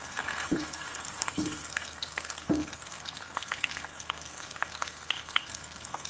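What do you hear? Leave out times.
Hot dogs sizzling and crackling as they fry in hot oil in a frying pan.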